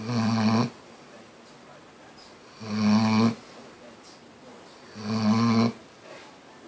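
Weimaraner snoring in its sleep: three snores about two and a half seconds apart, each lasting around half a second, with quiet breathing between them.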